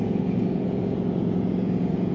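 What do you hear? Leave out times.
A kayak's bow-mounted electric trolling motor humming steadily.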